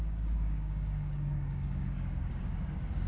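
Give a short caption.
Semi truck's diesel engine running at low road speed, heard from inside the cab.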